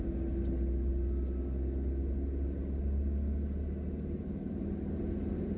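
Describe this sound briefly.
Car engine and road rumble heard from inside the cabin while driving, a steady low drone whose engine note rises and falls a few times.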